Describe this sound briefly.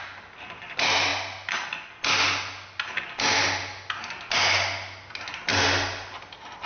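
A spring-loaded hinge pin remover fired again and again under a door hinge.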